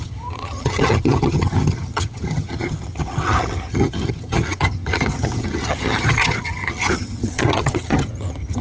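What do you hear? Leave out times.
Hand work on car interior parts: irregular clicks, knocks, scraping and plastic squeaks.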